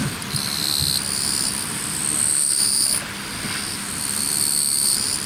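Insects chirring in high-pitched trills that run for a second or two at a time, stopping and starting and overlapping.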